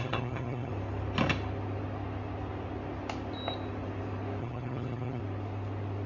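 Glass lid set down on a stainless steel pot: light clinks at the start and a louder knock about one and a half seconds in, then a click and a short high beep a little after three seconds. A steady low electric hum runs underneath.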